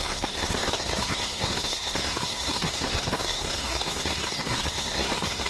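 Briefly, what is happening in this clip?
DBL 3000 on-car brake disc lathe running, spinning the wheel hub while its cutting tips machine the brake rotor: a steady, unbroken metallic hiss.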